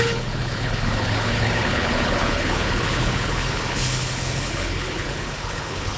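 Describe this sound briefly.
Heavy road vehicle's engine running close by as a steady low rumble.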